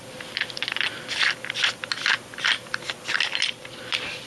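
Irregular small clicks and scrapes of a metal hex key working in the CO2 screw at the base of a plastic airsoft pistol magazine, about a dozen sharp ticks over a few seconds.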